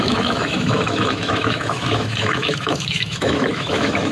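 Water pouring into a bowl of dry corn grits, filling it to wash the grits. The flow dips briefly a little past two and a half seconds in.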